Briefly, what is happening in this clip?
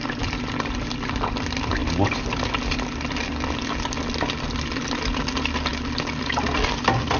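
Wontons deep-frying in oil at 350°F in an electric deep fryer: a steady bubbling crackle of many fine pops, with a steady low hum underneath.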